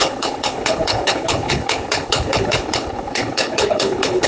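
Rapid, even hammer taps, about four or five a second, striking a Makita BO5030 orbital sander's motor housing to drive the armature out.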